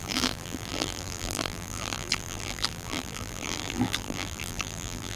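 Close-up chewing and crunching of crisp fried crickets being eaten by hand: a string of short, irregular crunches.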